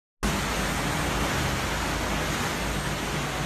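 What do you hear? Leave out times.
Hurricane winds of about 160 to 170 miles an hour with driving rain.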